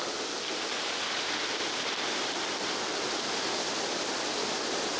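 Steady hiss of wind through dry grass and bare brush, even throughout, with no distinct events.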